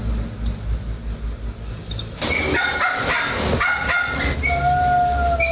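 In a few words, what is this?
dog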